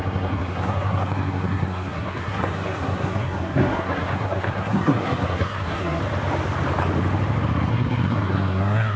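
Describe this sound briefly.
Ducati Scrambler motorcycle engine running at a steady, low-revving pace on a rough off-road track, with wind buffeting the microphone.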